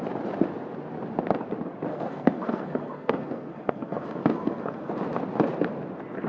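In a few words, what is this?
fireworks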